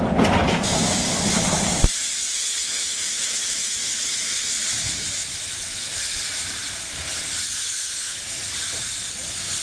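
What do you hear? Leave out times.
Narrow-gauge steam locomotives.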